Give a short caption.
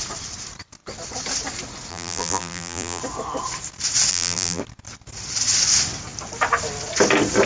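Hens clucking now and then, with dry rice straw rustling as a hen forages and digs through it for rice grains.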